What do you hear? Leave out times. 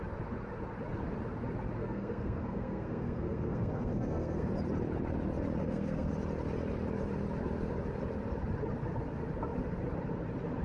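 Steady road noise heard while moving along a city avenue: wind buffeting the microphone over a low, even engine hum and passing traffic.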